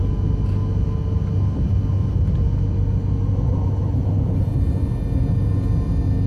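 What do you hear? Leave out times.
Steady rumble of a moving passenger train heard from inside the carriage.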